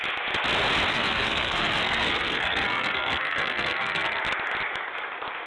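Audience applauding: it starts just after a short pause, swells quickly, holds, and tapers off near the end.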